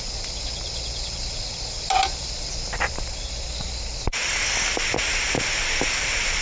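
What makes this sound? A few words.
frying pan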